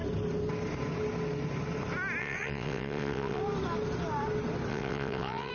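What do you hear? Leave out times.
Farm tractor engine running steadily, heard from the trailer it is towing, with a constant drone throughout. Voices call out over it several times.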